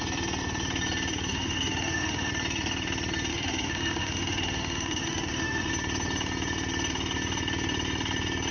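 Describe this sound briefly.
Truck-mounted borewell drilling rig drilling with compressed air: the down-the-hole hammer pounds rapidly and the air blows rock dust out of the borehole, over the rig's engine running. The noise is loud and steady throughout.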